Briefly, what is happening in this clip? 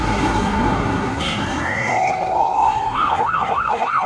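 Fire engine siren on a turning-out emergency vehicle, heard over traffic noise.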